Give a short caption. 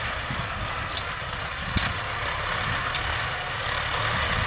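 Kubota M6040 tractors' diesel engines running under load while pulling seven-disc ploughs through dry, sandy soil.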